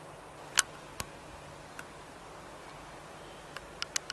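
A few sharp clicks over a faint steady hiss: one loud click just under a second in, two fainter ones soon after, and a quick run of four near the end.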